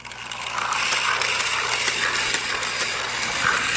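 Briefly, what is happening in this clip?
Cheap toy steam locomotive's motor and gears running in reverse: a steady, rapid mechanical rattle which, listened to closely, carries a chugging beat in time with the turning wheels.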